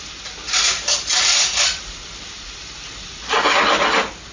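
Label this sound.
kitchenware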